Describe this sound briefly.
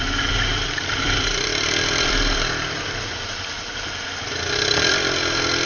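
Can-Am ATV engine running and revving up and down in waves as the quad drives through mud and shallow water, with several bursts of splashing.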